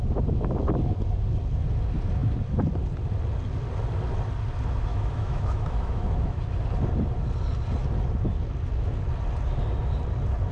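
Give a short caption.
Wind buffeting the microphone on a moving bicycle, a steady low rumble.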